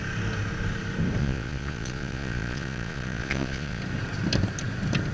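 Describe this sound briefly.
Dog sled gliding over a packed snow trail: a steady hiss and rumble from the runners on the snow, with wind on the microphone.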